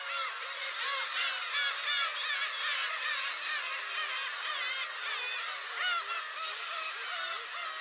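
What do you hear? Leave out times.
Colony of black-tailed gulls calling without a break: many cat-like mewing cries overlap into a dense chorus.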